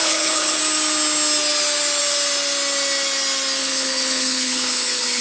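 Washing machine universal motor running with its speed set by a 250-watt light dimmer. It gives a steady whine that falls slowly in pitch as the motor slows.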